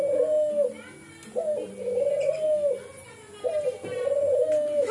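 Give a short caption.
Ringneck dove (Barbary dove, burung puter) cooing over and over.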